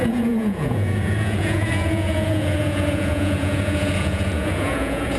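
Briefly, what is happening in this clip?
IndyCar racing engines (Honda V8s) running out of sight on the circuit.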